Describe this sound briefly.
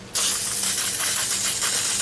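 Aerosol spray can hissing in two bursts.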